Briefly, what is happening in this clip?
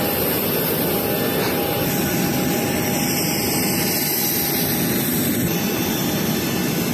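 Steady whine and rushing noise of a jet turbine running.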